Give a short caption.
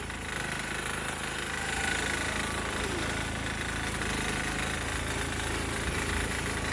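Single-cylinder 6 hp diesel engine of a Sears Suburban garden tractor running steadily under load while pushing a snow plow.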